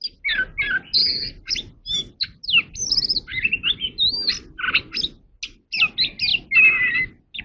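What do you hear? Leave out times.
Oriental magpie-robin singing: a long, varied run of quick high whistled and chattering phrases with short pauses.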